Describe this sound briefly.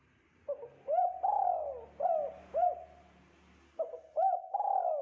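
Spotted dove cooing.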